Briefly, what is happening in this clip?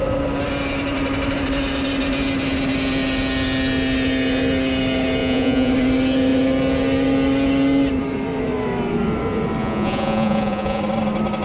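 50cc motorcycle engine running under way at a steady buzzing note.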